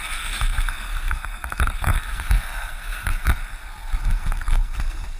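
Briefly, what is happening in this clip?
Skis running on packed snow: a hiss from the skis that swells and fades through the turns, with a few sharp knocks.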